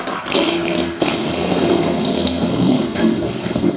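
The last of a bath's water draining down the plughole through its metal strainer: a continuous watery rush with irregular bubbling.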